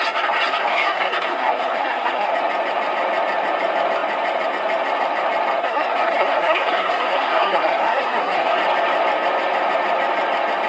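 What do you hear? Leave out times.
Atlas O-scale GE 44-tonner's ProtoSound 3 sound system playing its diesel start-up. A few sharp clanks sound over a low hum.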